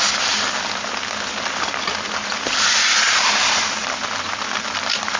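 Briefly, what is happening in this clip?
Rain pattering on a tent's fabric fly: a steady hiss of many small drop ticks, swelling louder a couple of times in the latter part.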